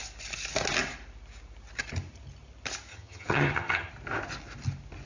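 A deck of tarot cards being shuffled and handled by hand: short papery rustles and card snaps, with a sharper tap about three and a half seconds in.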